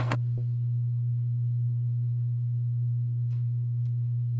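Steady low hum, one unchanging low tone. A brief burst of ratchet clicking at the very start, and two faint ticks a little past halfway.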